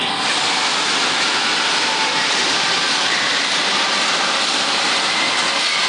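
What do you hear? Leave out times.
Small family roller coaster train running along its steel track: a steady rolling rattle.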